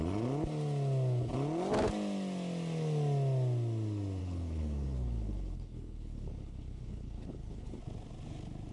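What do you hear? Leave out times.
Volkswagen Golf Mk4 GTI's 1.8-litre turbocharged four-cylinder engine free-revving through a turboback exhaust with the catalytic converter and resonator deleted: repeated quick blips that rise sharply and die away slowly, between stretches of idle.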